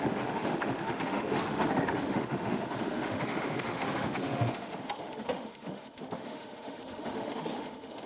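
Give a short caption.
Heavy 3D-printed plastic tank pushed by hand, unpowered, over a dirt and gravel track: irregular scraping, clicking and crunching from its wheels and a detached plastic track dragging over the ground.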